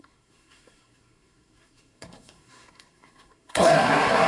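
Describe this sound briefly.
Drill press motor running with the bit cutting into a steel tube, a steady machine hum with a strong tone.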